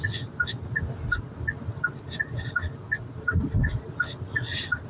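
Turn-signal indicator in the cabin of a 2023 Hyundai Elantra, ticking faintly and evenly at between two and three ticks a second.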